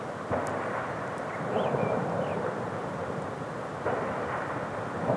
Soundscapes > Nature
Switzerland Kandersteg booms birds
Recording of nearby birds and mysterious distant boom sounds high above Kandersteg near Oeschinensee. Recorded April 26 2025 with Clippy EM272s.